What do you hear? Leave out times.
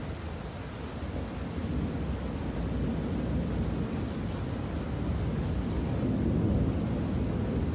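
Steady rain falling.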